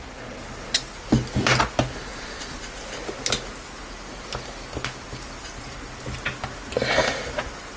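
Sharp clicks and taps of a small microwave turntable gear motor's casing and parts being handled and taken apart by hand. The loudest cluster of clicks comes about one and a half seconds in, with a brief scraping rustle near the end.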